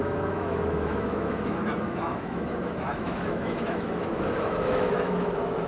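Interior noise of a moving city bus: a steady engine and road drone with a held whine, and a few short rattles.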